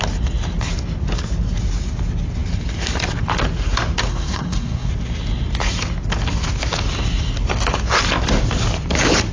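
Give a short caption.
A sheet of paper being folded and creased by hand: crisp rustles and sharp crackles come in scattered clusters.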